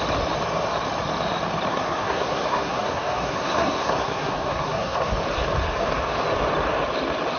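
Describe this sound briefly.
Ride-on scale model of a K-28 locomotive and its tender running along a backyard track, making a steady, continuous rolling noise of wheels on rails.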